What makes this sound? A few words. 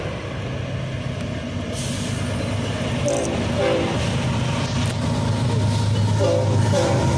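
train horn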